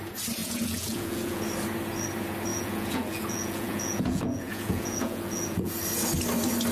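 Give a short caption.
A metal ruler's edge being rubbed back and forth on a wet ceramic whetstone, with a steady watery wash like running water.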